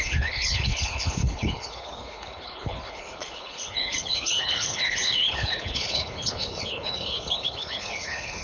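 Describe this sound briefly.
Spring dawn chorus: many songbirds singing at once, with short rising and falling notes overlapping throughout.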